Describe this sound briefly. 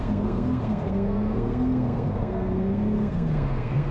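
Toyota 86's engine heard from inside the cabin, its revs rising and falling over and over as the car is driven hard around the track.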